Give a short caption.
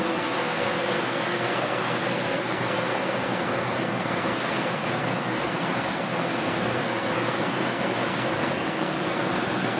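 Multirotor micro aerial vehicle's propellers and motors running steadily in flight: a dense, even drone of stacked rotor tones over rushing air, with a thin high whine above it.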